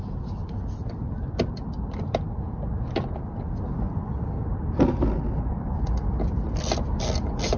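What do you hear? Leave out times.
Socket ratchet on a long extension, with scattered metallic clicks and clinks as it is fitted and worked on a bolt.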